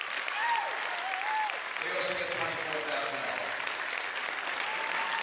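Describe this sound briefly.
A large audience applauding and cheering, with scattered shouts and whoops over steady clapping.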